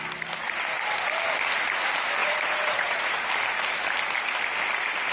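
Audience applauding, a dense patter of clapping that swells in just as the last piano-and-strings chord dies away.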